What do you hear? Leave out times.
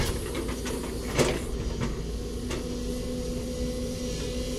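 JCB tracked excavator's diesel engine and hydraulics running steadily under load as it works a load of earth into a tipper truck, with a steady hum throughout. Several sharp knocks and clanks.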